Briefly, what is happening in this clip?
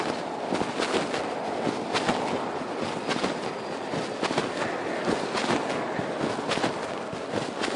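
Pocket fabric rubbing and scraping against a phone's microphone while the wearer walks, a dense, irregular run of crackles and scratches.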